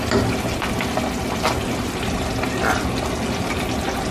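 A utensil pressing and scraping red chile sauce through a metal mesh strainer into a pot, with the sauce dripping through; a few light clicks of the utensil against the wire sieve, the sharpest just after the start.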